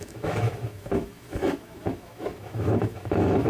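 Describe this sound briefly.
Handling noise from woollen yarn being wound around a glass bottle.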